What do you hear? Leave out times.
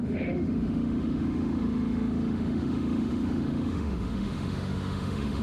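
ATV engines.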